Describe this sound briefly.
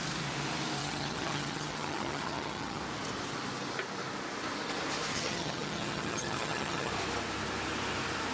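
Steady rushing noise of road traffic.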